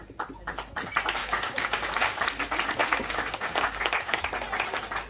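A roomful of wedding guests applauding. A few scattered claps swell into dense clapping about a second in and thin out near the end.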